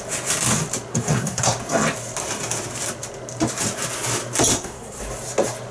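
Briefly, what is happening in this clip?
A knife slitting the packing tape on a cardboard shipping box, heard as a run of short scrapes and cracks of tape and cardboard.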